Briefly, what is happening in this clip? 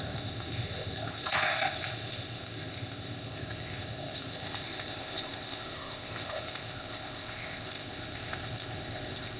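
Breaded chicken popsicles frying in hot oil on a low-to-medium flame: a soft, steady sizzle with scattered small crackles.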